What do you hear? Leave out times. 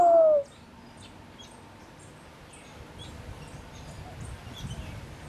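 Dove cooing.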